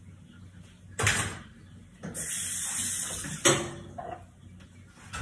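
Household handling sounds while a glass-top electric stove is cleaned: a knock about a second in, then a steady hiss lasting over a second that ends in a sharp click.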